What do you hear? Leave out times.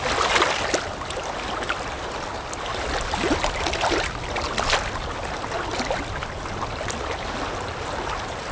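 Small ocean waves lapping on a sandy shore.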